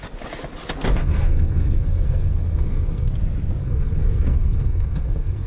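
Steady low rumble of a Hyundai car's engine and road noise heard inside the cabin while driving. It starts abruptly with a sharp knock about a second in, after some quieter handling sounds.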